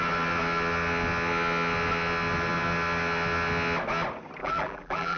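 Radio-controlled model speedboat's motor running steadily at speed, heard close up from a camera on the boat. Near the end it drops out twice in quick succession, then spins back up.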